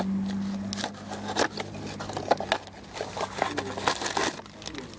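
Cardboard box of a replacement ignition lock cylinder being handled and opened: rustling and scraping with scattered sharp clicks, a denser rustle about four seconds in. A low steady hum runs underneath for the first three seconds.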